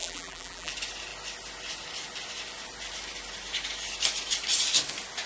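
Oil paint brush strokes on the painting surface: a series of short, faint, dry scratches, busiest about four to five seconds in.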